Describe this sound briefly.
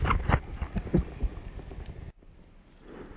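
Seawater splashing and rushing around an action camera in the surf, with wind buffeting the microphone in irregular gusts.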